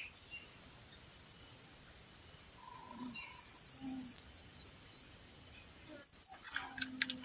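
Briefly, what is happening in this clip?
Insects chirping in a steady high-pitched trill with pulsing chirps, fairly faint.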